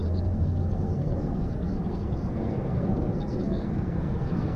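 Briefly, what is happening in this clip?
Steady, distant jet rumble of a Delta Boeing 767's twin turbofans as the airliner climbs overhead.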